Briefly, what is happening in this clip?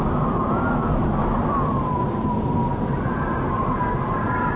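Eerie trailer underscore: a thin, wavering tone gliding slowly up and down over a low rumbling drone.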